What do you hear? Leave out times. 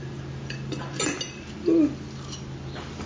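Metal forks clinking and scraping against a ceramic plate: a few sharp, separate clinks.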